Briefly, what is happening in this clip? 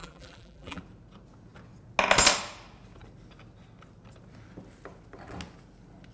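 Scattered small metallic clicks and clinks of a router bit being fitted into a plunge router's collet and worked with a wrench.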